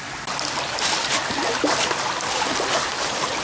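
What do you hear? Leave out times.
Shallow woodland creek running and trickling over rocks.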